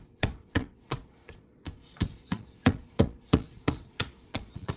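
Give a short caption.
Knife chopping on a cutting board.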